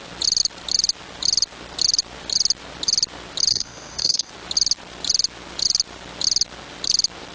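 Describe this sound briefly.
Crickets chirping.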